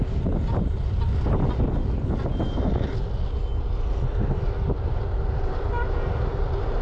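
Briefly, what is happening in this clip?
Heavy wind rumble on an action camera's microphone as a bicycle is ridden fast along a city road, with road traffic around it.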